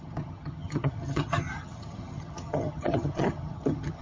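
Metal wrench clicking and clinking against a Volvo Penta outdrive trim-cylinder fitting as it is turned loose by hand, in about eight irregular clicks and knocks.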